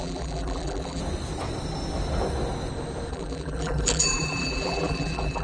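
SGM Sprinter electric multiple unit running, heard from the driver's cab: a steady low rumble, with a sharp click about four seconds in followed by thin high ringing tones that fade over a second or two.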